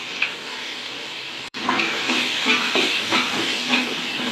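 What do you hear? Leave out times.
Onion-tomato masala sizzling in oil in a metal pot, with ground spices just added.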